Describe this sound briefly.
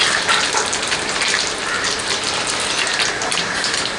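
Chicken kofta gravy simmering in a metal pan, a steady bubbling crackle with scattered pops, and now and then a spoon knocking and scraping as it turns the meatballs.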